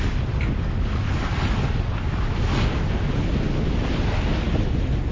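Waves rushing and splashing along a sailboat's hull as it sails through choppy sea, with wind buffeting the microphone. A steady loud rush with a heavy low rumble, the hiss of spray swelling now and then.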